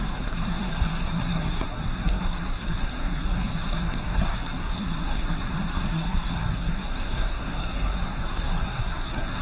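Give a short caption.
Cessna 182's six-cylinder horizontally opposed piston engine running at a steady speed, with its propeller turning and the aircraft standing still on the ground.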